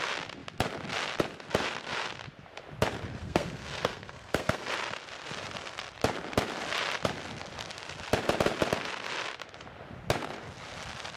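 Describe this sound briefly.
Aerial fireworks going off in a steady barrage.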